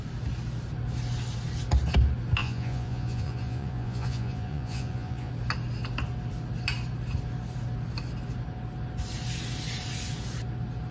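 Wooden rolling pin rolling pie dough on a floured granite countertop: small clicks and knocks, with two low thumps about one and a half seconds in. Near the end, a hand rubs across the dough with a brushing hiss.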